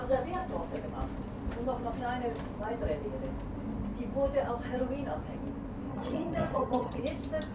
zurich, inside train, weird speech
woman holding a strange speech to nobody in particular. inside train restaurant, train zurich - zurich airport. recorded june 15, 2008. - project: "hasenbrot - a private sound diary"